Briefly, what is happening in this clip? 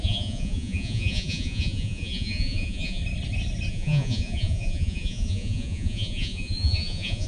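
Garden ambience of small birds chirping.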